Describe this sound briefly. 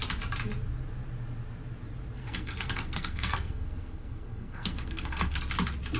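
Typing on a computer keyboard: three short runs of quick keystrokes with pauses between them, over a steady low hum.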